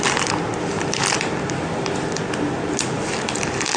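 Plastic Ziploc bag crinkling and crackling as it is squeezed to pipe a thick mixture out of a torn-off corner. The crackles are scattered and faint, with louder clusters about a second in and near the end.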